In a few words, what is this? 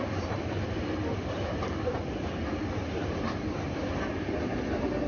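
freight train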